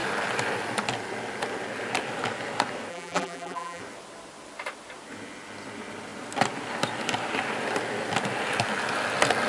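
An OO gauge model Pacer two-car unit running on the layout's track, with a steady running noise and irregular small ticks from the wheels on the rails. It fades away about halfway through and grows louder again near the end as the unit comes back.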